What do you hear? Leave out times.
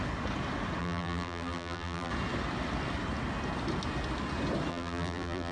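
Steady low rumble and hiss of outdoor ambience with wind buffeting the microphone, and a few faint clicks.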